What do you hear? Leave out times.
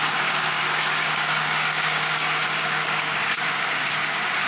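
John Deere 8RX 410 tracked tractor's six-cylinder diesel engine running steadily under load while pulling an eight-furrow plough through the soil.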